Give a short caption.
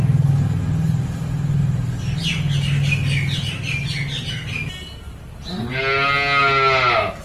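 Rural background sound.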